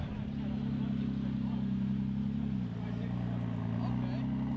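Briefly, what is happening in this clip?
Cars' engines running as they drive slowly past.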